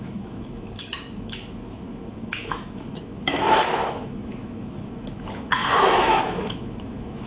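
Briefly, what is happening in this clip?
Metal chopsticks clicking against a ceramic plate a few times while stirring and lifting instant noodles.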